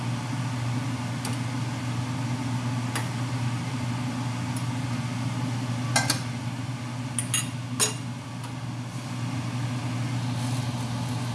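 Stainless-steel pots and lids being handled, giving a few scattered clinks and knocks, the loudest about two-thirds of the way through, over a steady low kitchen hum.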